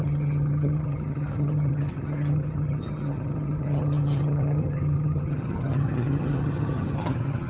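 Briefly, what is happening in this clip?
Bus engine heard from inside the passenger saloon, a steady moaning drone.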